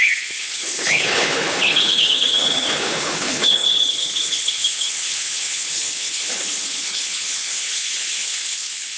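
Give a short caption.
A steady loud hiss.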